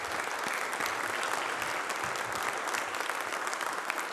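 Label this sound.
applause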